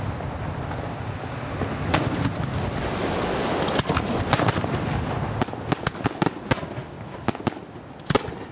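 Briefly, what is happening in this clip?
Daytime aerial fireworks.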